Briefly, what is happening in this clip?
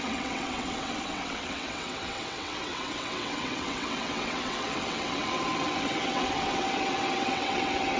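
Cecotec Conga 3290 robot vacuum running in turbo mode, a steady whir of its suction fan and brushes that swells and fades as it moves about.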